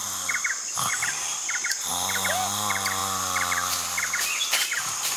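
A person snoring in long, low, drawn-out snores: one ends about half a second in and another lasts about two and a half seconds from a little after one and a half seconds in. Behind them, short chirps repeat in pairs against a steady high hiss.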